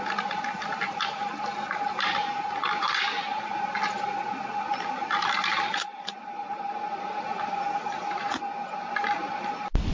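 Fallow deer bucks clashing and grinding their antlers together: irregular sharp clacks and rattles, with thicker flurries about three and about five and a half seconds in, over a steady thin whine. Near the end it cuts suddenly to a loud, even rushing noise.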